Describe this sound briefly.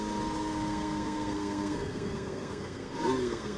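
Aprilia RS125's two-stroke single-cylinder engine running at a steady cruising speed with wind rushing past.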